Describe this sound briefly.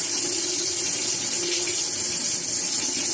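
A steady rushing hiss, like running water.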